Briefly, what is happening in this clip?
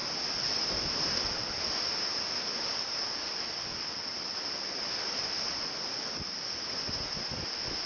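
Whitewater river rapids rushing around a kayak, with a steady high hiss.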